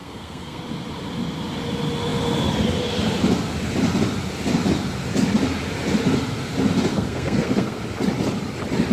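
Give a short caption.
A freight train of covered hopper wagons, a fertilizer train, passing through the station at speed. It comes in with a steady whine.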